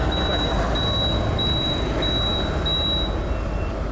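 Motorcycle engine running with road and traffic noise while riding, a steady low rumble. A thin, high steady tone comes and goes for about the first three seconds.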